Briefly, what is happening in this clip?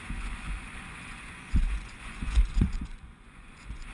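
Specialized Big Hit downhill mountain bike ridden fast over a rocky gravel trail: a steady hiss of tyres on loose stone, broken by frequent heavy thumps and clatter as the wheels and suspension strike rocks.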